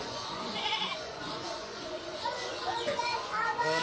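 Background voices and children's chatter, with one long, slightly falling call starting near the end.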